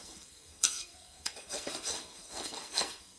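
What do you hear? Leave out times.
Steel spatula stirring and scraping a thick spice paste as it roasts in oil in a steel kadhai: a few sharp knocks of metal on the pan.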